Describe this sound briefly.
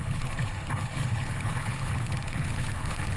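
Toyota Tacoma pickup driving fast on a gravel dirt track: a steady, loud low rumble of engine, tyres on gravel and wind, heard from a camera mounted outside on the front fender.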